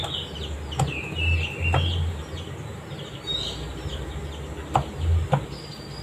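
Birds chirping faintly in the background, with a few light clicks of a metal spoon against a plastic bowl as tempeh slices are dipped in batter.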